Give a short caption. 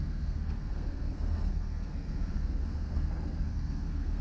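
Small hatchback wading through deep floodwater: a steady low rumble of engine and water heard from inside the car.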